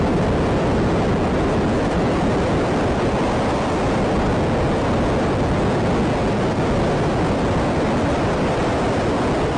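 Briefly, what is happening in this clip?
Loud, steady rush of wind over the microphone of a camera riding with a person flying face-down along a zip wire at speed.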